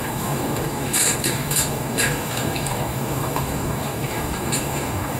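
Toy poodle eating from a bowl: faint, scattered clicks and taps of food and teeth against the bowl, the loudest about a second in.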